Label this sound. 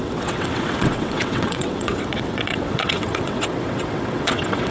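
clicks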